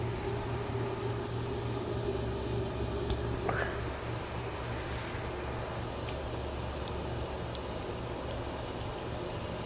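Steady low hum of a fan running in a grow tent, with a handful of faint, sharp clicks spread through the second half as clone cuttings are snipped from the plant.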